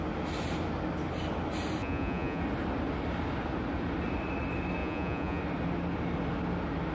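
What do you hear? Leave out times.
Steady outdoor background rumble and hiss with no distinct event; its colour shifts slightly a few times.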